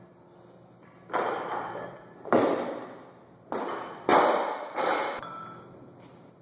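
Weightlifting barbells loaded with bumper plates thudding onto the gym floor: about five heavy thuds, each with a short ringing tail, the loudest a little past halfway as the bars are dropped from overhead and bounce.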